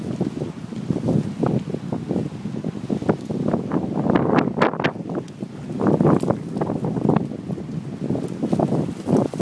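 Gusty wind buffeting the microphone, rising and falling irregularly, with scattered sharp clicks and knocks through it.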